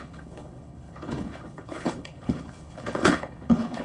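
Cameras and gear being handled and rummaged through in a box: a series of short knocks and clatters, the sharpest about three seconds in.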